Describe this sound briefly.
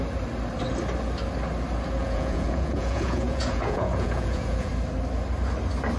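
Komatsu PC200 hydraulic excavator's diesel engine running steadily while it digs, with occasional sharp clanks from the machine at work.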